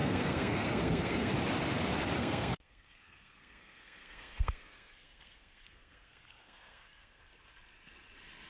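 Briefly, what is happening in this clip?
Sea surf breaking and washing up a sandy beach, with strong wind buffeting the microphone.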